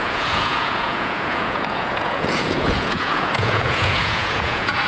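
Hockey skate blades gliding and scraping on rink ice, heard close up from a skater's body-worn camera, with a sharper, harsher scrape about two seconds in.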